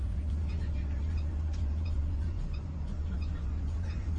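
IC CE school bus's diesel engine idling with a steady low hum, heard from inside the cabin.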